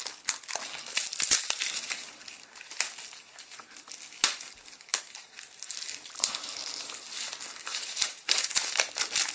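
Clear plastic shrink-wrap on a trading card deck box crinkling and crackling as fingers work it loose and peel it off, a dense run of irregular sharp crackles.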